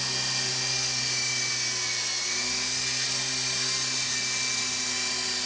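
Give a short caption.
Micro electric RC helicopter (5#5 Nano Lama) in flight.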